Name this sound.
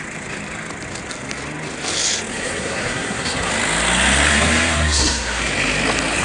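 car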